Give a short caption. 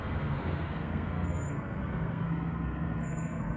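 Steady city street traffic: cars driving along a wide avenue below.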